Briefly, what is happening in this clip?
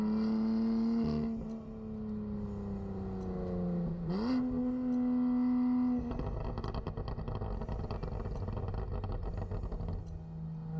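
BMW M4 F82 fitted with an equal-length Active Autowerke exhaust: its twin-turbo straight-six pulls hard through the gears. The exhaust note climbs in pitch and drops sharply at each upshift.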